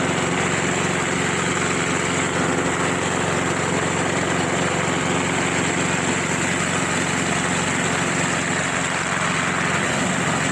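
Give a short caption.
Hot air balloon inflator fan driven by a small petrol engine, running steadily to blow cold air into the envelope, with a constant hiss of rushing air.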